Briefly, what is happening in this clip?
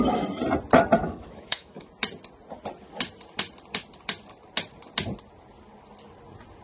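A brief clatter of cookware on the stove.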